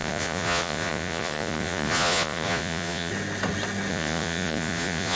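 Newly hatched chicks peeping inside an incubator, many short high calls coming thick and fast over a steady low hum.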